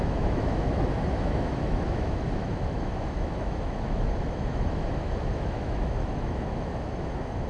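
Steady rumbling wind noise on the microphone over the wash of sea surf breaking against rocks.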